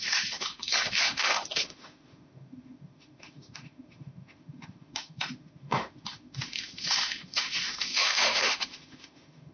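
Foil wrappers of Upper Deck Series 1 hockey card packs crinkling and tearing as they are ripped open by hand, in two bursts, with a sharp tap about six seconds in.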